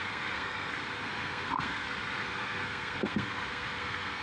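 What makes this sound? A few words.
computer clicks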